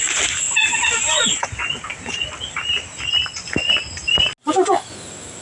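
Chickens calling: a run of short, high chirps and clucks, settling into about three chirps a second before breaking off suddenly near the end.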